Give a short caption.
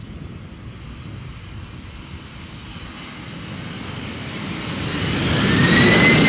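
Airbus Beluga (modified A300) jet freighter landing.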